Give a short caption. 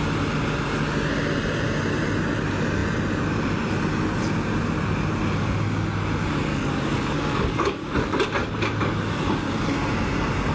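Diesel engines of several hydraulic excavators running together under load, a steady low drone.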